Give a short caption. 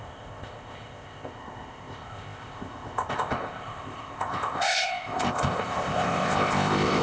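Koleje Śląskie Pesa Elf electric multiple unit approaching and passing close.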